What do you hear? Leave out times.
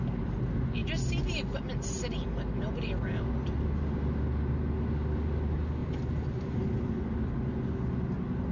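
Inside a moving car on a highway.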